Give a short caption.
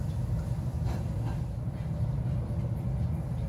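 Steady low rumble of restaurant room noise.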